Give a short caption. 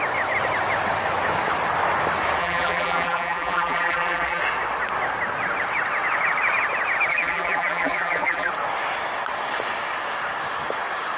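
A large flock of marsh birds calling together.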